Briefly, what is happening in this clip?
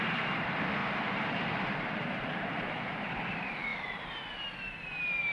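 Harrier jump jet's Rolls-Royce Pegasus vectored-thrust turbofan.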